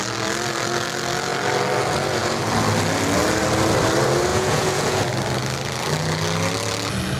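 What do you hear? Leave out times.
Demolition derby trucks' engines running and revving, the pitch rising and falling again and again.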